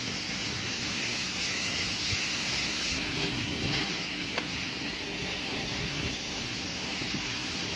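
Storm with heavy rain and strong wind, heard as a steady, dense rush of noise.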